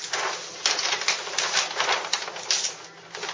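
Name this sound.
vinyl film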